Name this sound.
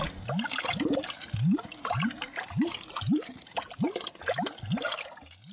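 water bubbles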